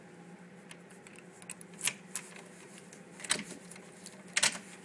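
A key being turned in the lock of a metal apartment entrance door. Several sharp metallic clicks and clacks sound as the lock works, spaced about a second apart.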